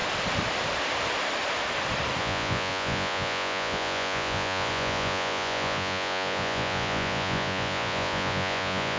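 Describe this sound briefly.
Sea surf washing onto a rocky shore below the cliffs, a steady rush of noise, with wind gusting on the microphone underneath.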